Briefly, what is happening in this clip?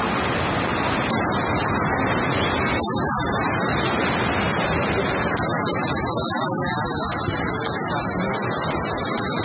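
Pieces of fresh pineapple sizzling as they are laid on hot grill grates.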